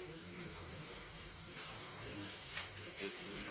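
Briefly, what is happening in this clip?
Steady, high-pitched drone of forest insects, with a few light clicks over it.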